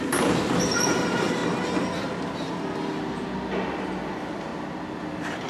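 A KONE hydraulic elevator car coming to a stop: its steady hum cuts off with a sudden loud clatter about half a second in, followed by the doors sliding open onto a noisy stretch of mixed sound.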